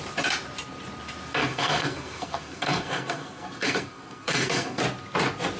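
Hard drive in its mounting bracket being slid into a metal drive bay of a Power Mac G4 tower: a string of sharp metallic clicks and knocks with short scrapes between them as it is pushed home and seats.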